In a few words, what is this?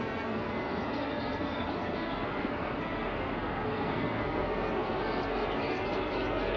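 jet engine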